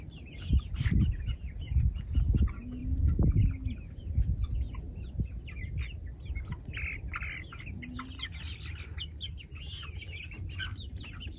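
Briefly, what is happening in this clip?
A flock of young hens clucking and chirping as they feed at PVC-pipe feeders.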